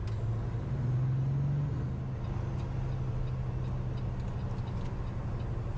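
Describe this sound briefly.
Semi truck's diesel engine and road noise heard from inside the cab while driving.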